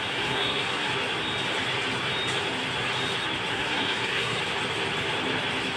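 Steady, even running noise of workshop machinery, with a faint thin whistle coming and going high above it.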